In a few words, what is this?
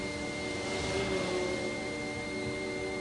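arrow impact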